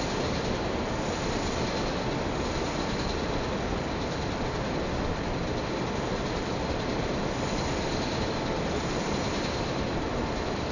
Frankfurt Airport (FRA), Frankfurt am Main, Deutschland - Escelator noises
Since the airport is quite empty during the Corona times, the sound of the escalators became more audible -